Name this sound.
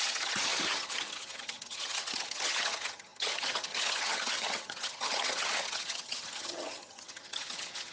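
plastic bag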